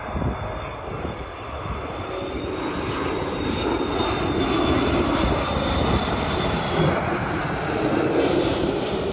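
Airbus A330-300 airliner on landing approach passing low overhead: steady jet engine noise with a thin high whine, growing louder to a peak past the middle and easing off near the end.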